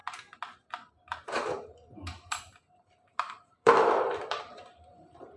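A run of sharp metallic clicks and light clatter from a bit being swapped out of a drill for a screwdriver bit, with one louder knock about three and a half seconds in and a faint ringing between clicks.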